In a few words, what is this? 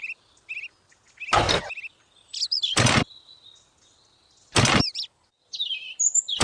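plastic pieces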